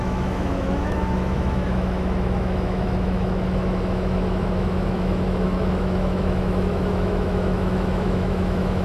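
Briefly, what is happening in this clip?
Diesel engine of a Claas Scorpion 756 VariPower telehandler running steadily under load as it scoops and lifts manure with its bucket, with a whine that rises and falls over the drone and an occasional knock.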